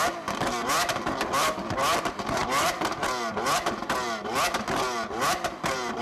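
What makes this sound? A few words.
car exhaust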